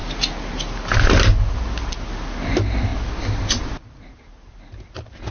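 Light metallic clicks and handling noise as a Lockwood five-pin lock cylinder is put back together by hand, with a louder clatter a little over a second in. Everything gets quieter about four seconds in, leaving only faint clicks.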